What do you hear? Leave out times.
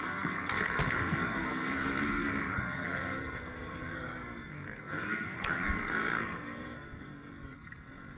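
Motocross bike engine heard from on board, revving up and falling back over and over as the rider accelerates and backs off around the track. A few sharp knocks come from the bike over rough ground.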